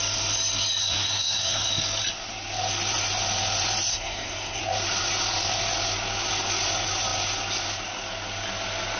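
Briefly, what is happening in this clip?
Wood lathe running with a steady hum while a hand sands the spinning wooden spindle, giving a dry rubbing hiss over the motor.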